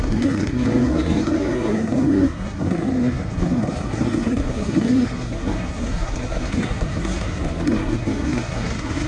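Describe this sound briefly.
Off-road dirt bike engine running under load on a trail ride, rising and falling with the throttle.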